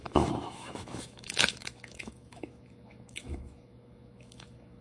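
Crunching and chewing of a chewy chocolate chip granola bar, mixed with crinkles of its foil wrapper as it is handled. A few sharp crunches come in the first two seconds, then quieter, sparser ones.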